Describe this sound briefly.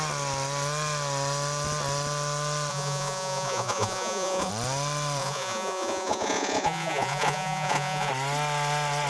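New West 628 two-stroke chainsaw running at full throttle while cutting through a sengon log.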